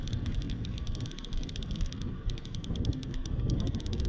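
Trolling reel's clicker clicking rapidly and unevenly while a king salmon is fought on the line, over low wind rumble on the microphone.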